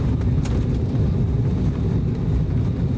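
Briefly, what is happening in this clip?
Steady rumble of an Embraer 195 jet airliner's GE CF34 turbofans and rushing air, heard from inside the cabin, as it comes in to land.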